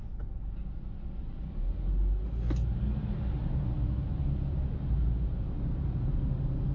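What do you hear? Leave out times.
Car on the move: a steady low rumble of engine and road noise. It eases off for a stretch.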